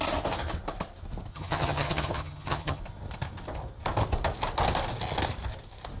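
Garbage truck's rear compactor crushing a mattress in the hopper, slowed down: creaking and crackling come in three surges over a low steady machine hum.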